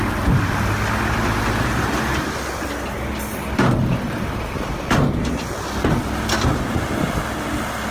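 Dump truck engine running steadily with its bed raised to tip the load, with a few sharp knocks about halfway through.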